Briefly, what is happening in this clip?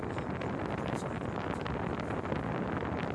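Steady noise of a car on the move: road and cabin rumble, with wind buffeting the microphone.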